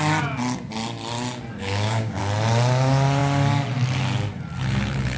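Demolition derby cars' engines running and revving in the arena, their pitch rising and falling.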